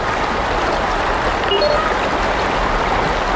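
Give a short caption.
Steady rushing of river water over a riffle, heard through a wet microphone.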